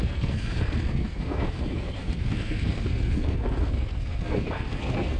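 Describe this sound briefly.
Wind buffeting the microphone over a continuous low rumble, with scattered rattles and knocks, as from a mountain bike being ridden over a trail.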